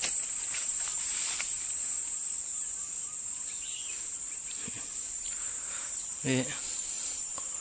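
Insects singing in a steady, high-pitched drone. About six seconds in, a man's voice makes a brief sound.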